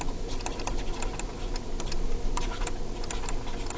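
Stylus tapping and scratching on a drawing tablet as characters are hand-written, a run of light, irregular clicks.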